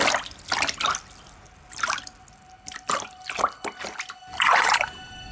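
Water splashing and dripping in short, irregular bursts as bundles of flax are laid by hand into still water to ret, the loudest splashes near the end.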